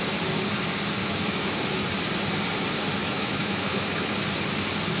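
Steady machinery noise of a running vapour absorption chiller plant: an even hiss over a low hum, unchanging throughout.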